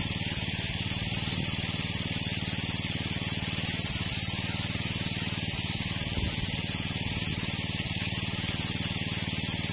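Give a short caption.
Engine-driven water pump running steadily at constant speed, with a continuous hiss over its hum.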